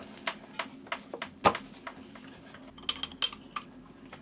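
Metal hand tools and engine parts clinking and knocking in irregular, sharp clicks during engine disassembly, with a brief ringing metallic clang about three seconds in.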